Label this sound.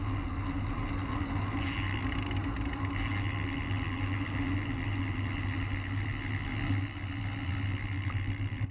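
wind noise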